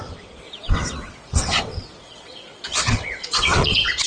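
Birds chirping now and then, with a few short knocks scattered through, between stretches of near silence.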